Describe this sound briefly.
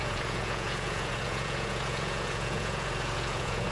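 Engine of a corn binder running under load as corn stalks feed through, its pitch dipping and recovering.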